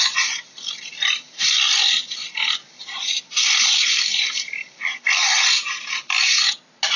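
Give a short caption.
Jaguar giving its hoarse sawing call.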